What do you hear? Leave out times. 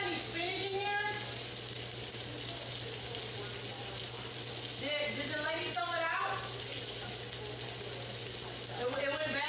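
Food sizzling steadily in a frying pan on the stove.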